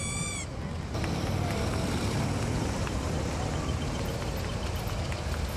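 A short police siren blip at the very start, then a steady low rumble of police motorcycle engines as a column of bikes rides past.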